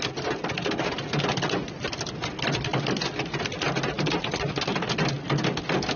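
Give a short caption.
Hailstones drumming on a car's roof and windscreen, heard from inside the car as a dense, rapid clatter of hits that keeps up at an even level.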